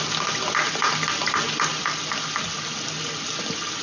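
Scattered clapping from a few people: a dozen or so irregular claps that die out after about two and a half seconds, over a faint steady low hum.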